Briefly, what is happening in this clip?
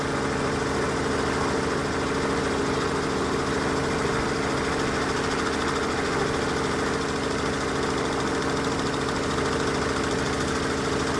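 A multirotor drone's motors and propellers heard from on board, a steady droning hum whose pitch and loudness hold constant throughout.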